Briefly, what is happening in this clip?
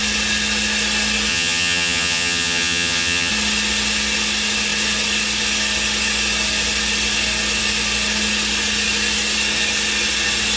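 Thermwood five-axis CNC router running steadily as its spindle machines a block: a constant hum with a high hiss over it.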